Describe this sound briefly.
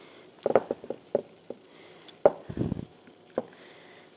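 Soft wet squishing and a few light knocks as raw beef fillets are laid and pressed by hand into a glass baking dish of oil and lemon marinade.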